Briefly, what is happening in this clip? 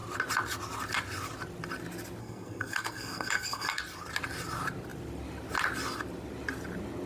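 Metal spoon scooping thick face-mask cream out of a cut-open plastic tube. It scrapes softly, with about eight sharp clicks as it knocks against the tube and the glass bowl.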